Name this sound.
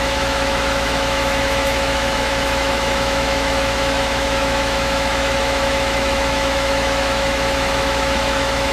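electrical hum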